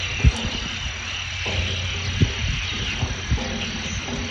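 Steady evening chorus of calling insects at a marsh, a faint, even high buzzing drone, with a few soft low bumps.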